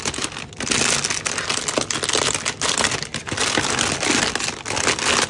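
Packaging crinkling steadily as items are handled and unwrapped from a box, in many small rustles with a few short breaks.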